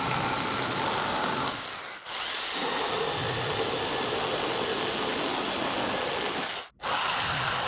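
A corded electric drill drives a reciprocating saw attachment through plywood, and near the end through metal. The drill motor whines steadily over the rasp of the blade. The sound breaks off briefly twice, about two and six and a half seconds in.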